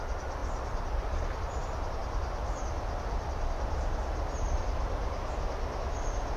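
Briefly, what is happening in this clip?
An emergency-vehicle siren wails.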